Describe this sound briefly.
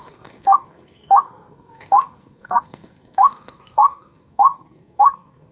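White-breasted waterhen (ruak-ruak) calling.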